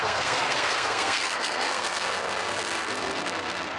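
MiG-29's twin Klimov RD-33 turbofans at full afterburner as the fighter takes off and climbs away: a loud, steady jet roar with a crackling edge through the middle, easing slightly near the end.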